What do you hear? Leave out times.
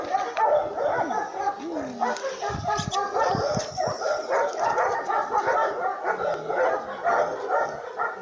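Several dogs whining and yipping excitedly in an almost unbroken chorus, with a few barks among them.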